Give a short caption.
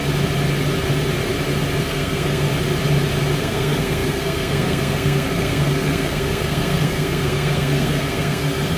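Tower air fryer oven running mid-cook, its fan motor giving a steady hum over a hiss of circulating air.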